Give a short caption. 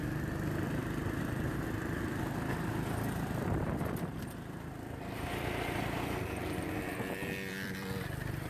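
Small engine of an off-road go-kart running while being driven.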